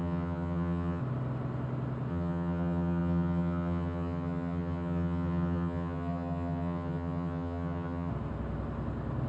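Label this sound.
boat engine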